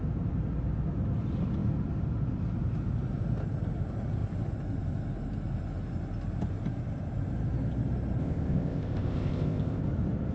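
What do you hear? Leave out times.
Steady low rumble of a car's engine and tyres heard from inside the cabin as it creeps along in slow traffic.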